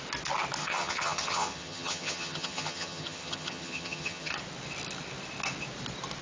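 Small mechanical clicks from a FED-2 rangefinder camera's top-plate knob being turned by hand: a quick run of ticks about half a second in, then scattered single clicks.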